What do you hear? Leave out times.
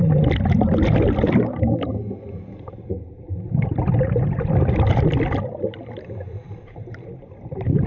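Scuba diver breathing underwater through a regulator.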